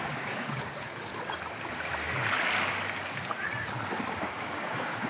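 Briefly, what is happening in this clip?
Small waves lapping and washing against shoreline rocks in a steady wash of water noise.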